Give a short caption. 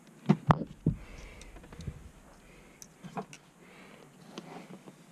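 Plastic trim clips being worked loose with pliers from a car's rear seat back panel: scattered clicks and knocks.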